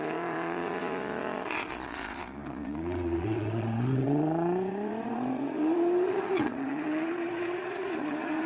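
Nissan GT-R accelerating hard away, its engine pitch climbing steadily and dropping sharply with an upshift about six and a half seconds in and another about a second and a half later. At the start, the engine of another car pulling away fades out.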